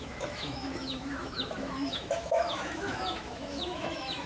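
Bird calls: a run of short, high peeps, each falling in pitch, about two a second, with one louder, lower call about two and a half seconds in.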